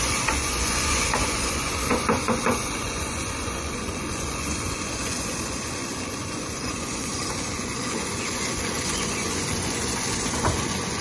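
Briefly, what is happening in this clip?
Tomato sauce sizzling in a frying pan on a camp stove, with a wooden spoon scraping and knocking against the pan as it is stirred, in a few clusters of clicks.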